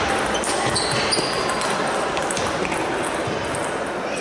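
Table tennis balls clicking off bats and tables at irregular intervals, over a steady din of voices and play from many tables in a large sports hall.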